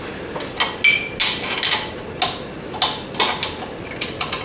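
Ratchet wrench clicking in short, irregular ticks, about two a second, as a mounting bolt on a small mill's head is tightened back down after shimming.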